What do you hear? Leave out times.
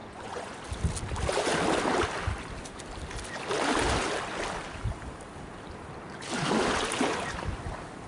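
Small waves washing onto a pebble shore.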